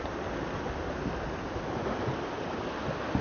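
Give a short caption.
Sea water lapping against the hull of a small boat, with small irregular slaps, under a steady wash of wind on the microphone.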